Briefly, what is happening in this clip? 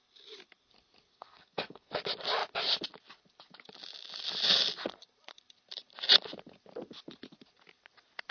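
Handling noise from a small camera being held and covered: clothing and skin rubbing and scraping against the microphone.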